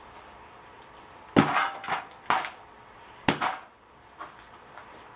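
Three loud metal clanks with brief ringing, about a second apart, as the steel casing of a scrapped sign ballast is knocked and worked against a metal tray.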